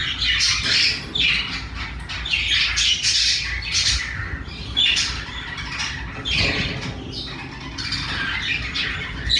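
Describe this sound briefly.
Pacific parrotlet squawking and chirping in short, high calls repeated all through.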